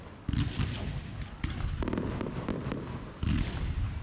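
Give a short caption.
Fireworks display.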